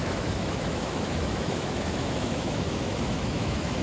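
The Saraswati river's fast mountain water rushing steadily, an even, unbroken loud noise of churning water.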